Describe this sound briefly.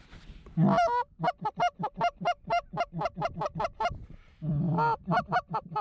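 Loud goose honking close by.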